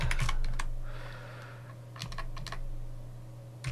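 Keystrokes on a computer keyboard: a few separate, unhurried key clicks, a couple near the start and a small run about two and a half seconds in, as letters are typed one at a time.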